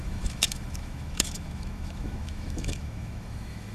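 Road traffic on a busy multi-lane street: a steady low rumble of passing cars, with a few short sharp clicks, one at about half a second and another near a second and a half.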